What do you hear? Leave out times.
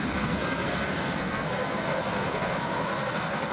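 Heritage trains passing beneath a bridge.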